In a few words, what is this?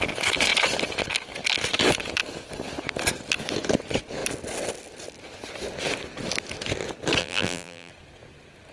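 rustling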